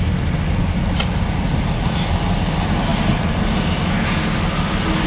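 Lorry engine running steadily at a low rumble, with road noise while driving.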